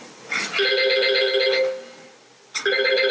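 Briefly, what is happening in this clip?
Smartphone ringing.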